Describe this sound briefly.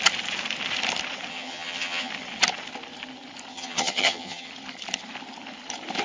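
Specialized Epic Pro mountain bike running fast down dirt singletrack: a constant hiss of knobby tyres on dirt and gravel, broken by many sharp clicks and rattles as the bike bounces over the trail.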